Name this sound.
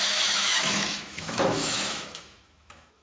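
electric screwdriver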